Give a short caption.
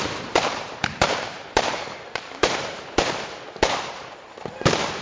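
Aerial firework shells bursting in rapid succession.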